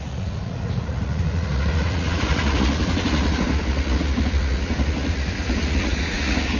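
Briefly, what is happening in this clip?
An ITX-Saemaeul electric multiple-unit passenger train passing close by, its wheels rumbling on the rails.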